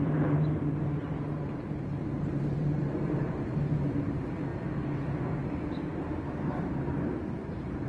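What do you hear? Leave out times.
Twin-engine jet airliner flying overhead.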